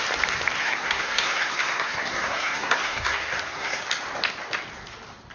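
Audience of schoolchildren clapping, the applause dying away over the last second or so.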